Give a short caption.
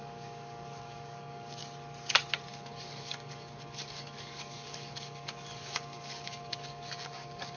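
Paper rustling and crinkling as it is folded and creased by hand.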